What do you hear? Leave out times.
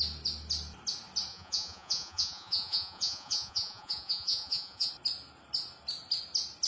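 Female ciblek gunung (a prinia) calling.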